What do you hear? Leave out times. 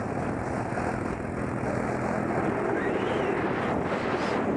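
ATV engine running as a rider is towed over snow at speed, with rushing snow and wind noise on the microphone.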